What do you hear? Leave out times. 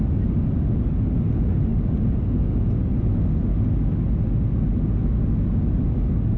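Steady cabin noise inside a Boeing 737-800 on approach: the low rumble of airflow and its CFM56-7B engines, heard from a window seat beside and behind the wing.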